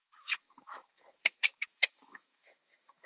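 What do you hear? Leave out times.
A pet animal's short snuffles and mouth noises.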